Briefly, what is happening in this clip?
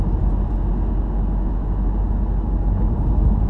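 Steady low rumble of a car driving along the road, heard from inside the cabin.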